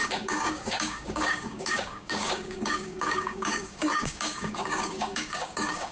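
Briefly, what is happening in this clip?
Whole spices (cinnamon sticks, cardamom pods, cloves, fennel and cumin seeds) being dry-fried in a metal pan and stirred with a metal spoon.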